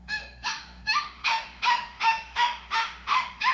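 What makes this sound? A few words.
dog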